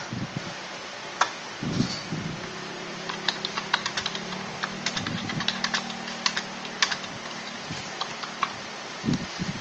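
Typing on a computer keyboard: faint, irregular key clicks, with a faint low hum underneath for several seconds in the middle.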